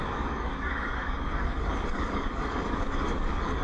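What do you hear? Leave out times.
Racing go-kart engine heard from onboard at full pace, its note climbing slowly along the straights and falling away as the kart slows for corners, with two dips in level.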